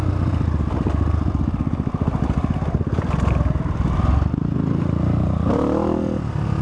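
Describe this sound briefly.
Honda CRF250F's single-cylinder four-stroke engine ridden off-road, its revs rising and falling continually as the throttle is worked over rough ground.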